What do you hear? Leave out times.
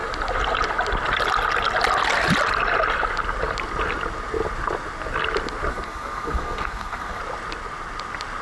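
Running water rushing steadily.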